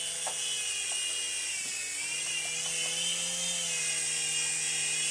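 9808 mini coaxial R/C helicopter hovering: its small electric rotor motors give a steady high whine. The pitch dips briefly about one and a half seconds in, then rises again as the throttle comes back.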